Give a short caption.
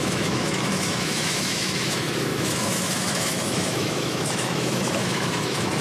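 Steady running noise of asphalt crack-sealing equipment as a wheeled applicator is pushed along a crack laying hot rubberized sealant.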